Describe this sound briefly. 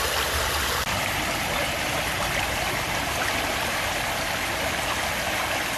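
Fast, shallow stream rushing over stones: a steady hiss of running water.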